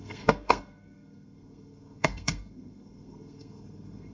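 An egg knocked against the rim of a stainless steel mixing bowl to crack it: two quick sharp taps, then two more about a second and a half later.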